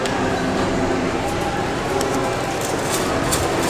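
Shopping-mall background noise: a steady hum with faint distant chatter, and a few light clicks scattered through, most of them in the second half.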